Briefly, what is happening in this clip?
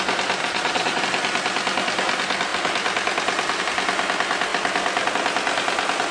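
Adler AD-210 plastic granulator running under load, its rotor knives chopping LDPE film liners: a loud, rapid, steady clatter over a steady machine hum.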